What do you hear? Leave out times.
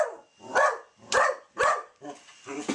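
A pit bull and a young foster puppy play-fighting over a slipper.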